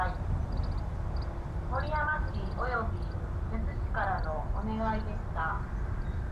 Yasu, Shiga Prefecture, Japan - Yasugawa Riverside Park
Traffic rumble, crows, kids playing in the distance, and an hourly public address message that asks people to obey park rules: no golf, RC cars or aircraft, fireworks, unleashed dogs, fires, littering, or other activities that may disturb people. The same recorded message dominates the sonic environment of the park (Japanese name: 野洲川立入河川公園).